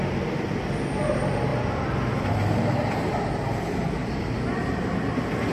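Busy railway station concourse ambience: a steady hum of noise with indistinct voices of passengers.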